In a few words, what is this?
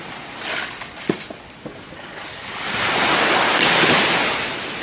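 ocean waves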